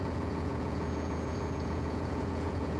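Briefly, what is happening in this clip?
The Cummins ISC inline-six diesel of a 1999 NovaBus RTS transit bus running steadily, heard from on board the bus. Its drone holds one pitch throughout, with no revving or gear changes.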